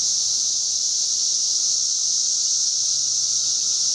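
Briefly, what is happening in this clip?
Periodical cicadas chorusing in the trees: a loud, unbroken, high-pitched drone, nearing lawn mower volume, with a fainter, lower steady tone beneath it.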